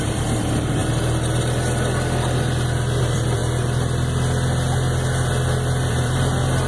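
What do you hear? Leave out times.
Off-road vehicle engine running steadily while driving over sandy tracks.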